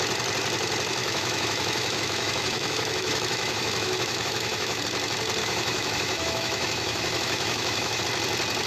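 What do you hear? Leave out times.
Usha Allure electric sewing machine running steadily at speed, its needle stitching a decorative pattern over ribbon lace fed through a braiding foot.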